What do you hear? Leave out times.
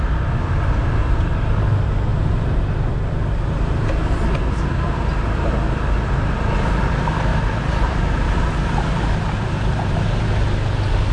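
Motorcycle engine running steadily under way, with a constant rush of road and wind noise as it rides along a wet road.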